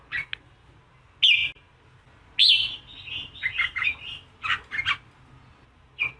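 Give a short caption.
Red-whiskered bulbul calling in the fired-up 'giọng kình' style used to provoke male bulbuls.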